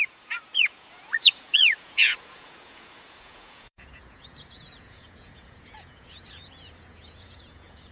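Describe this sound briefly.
Birds calling.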